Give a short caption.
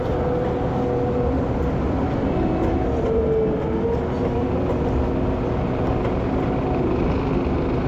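Skid steer engine running at high revs under load, heard from the operator's seat, with a whining tone that sags in pitch and climbs back as the machine pushes brush and digs dirt.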